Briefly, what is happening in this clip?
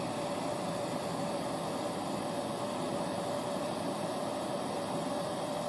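Hotery HZ-8389 MAPP-style hand torch burning liquefied petroleum gas, its flame hissing steadily with a constant mid-pitched tone, while it heats a copper pipe joint for brazing.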